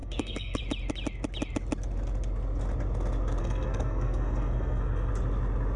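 Airsoft rifle firing a rapid burst of shots, about nine a second, for roughly two seconds, then stopping. A steady vehicle engine drone with a low hum carries on through the rest.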